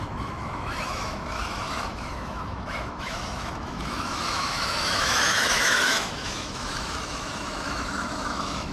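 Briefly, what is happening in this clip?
Kyosho MP9e electric 1/8-scale buggy driving on a dirt track.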